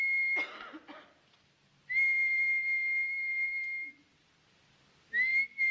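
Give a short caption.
A man whistling the same single high note over and over, absent-mindedly.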